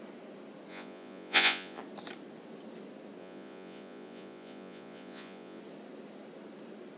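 Wooden pencil sketching on paper: short scratchy strokes, with one much louder sharp scrape a little under one and a half seconds in, over a steady low hum.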